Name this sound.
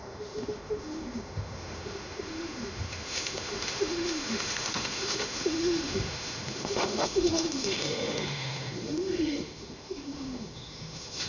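pigeon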